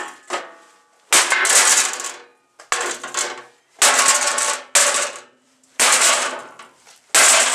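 Sledgehammer blows on sheet metal on a metal workbench: about ten heavy strikes, roughly a second apart, each followed by a metallic ring that dies away.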